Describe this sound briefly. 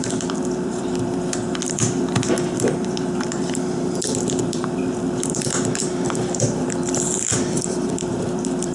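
Scotch tape being handled, torn and pressed onto wires on a pack of AA cells: scattered crinkles and clicks over a steady low hum.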